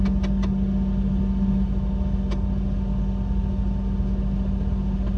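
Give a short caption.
Kubota SVL75-2 compact track loader's diesel engine running steadily under work, a loud constant drone. A few clicks sound over it.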